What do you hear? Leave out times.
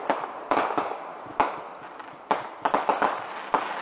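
Fireworks going off in a dense run of sharp bangs and crackles.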